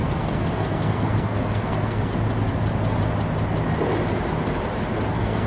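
Modern articulated low-floor electric trams running past on street track: a steady low hum under wheel-on-rail noise.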